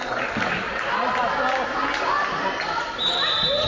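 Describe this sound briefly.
Indoor handball play in an echoing sports hall: players calling out, and the ball bouncing and knocking on the wooden court.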